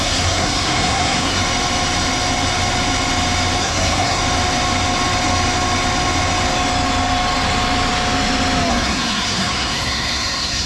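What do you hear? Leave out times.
Ingersoll Rand SSR-EPE50 50 hp rotary screw air compressor running with a steady whine.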